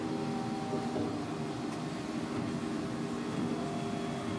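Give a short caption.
Steady loud rumble and hum of a commercial kitchen.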